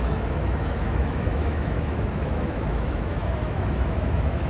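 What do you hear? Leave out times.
Steady outdoor background noise with a low rumble.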